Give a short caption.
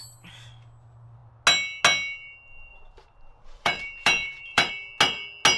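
Hammer blows on a truck's front wheel hub assembly: two strikes.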